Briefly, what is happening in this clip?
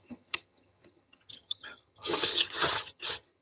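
A person eating ramen.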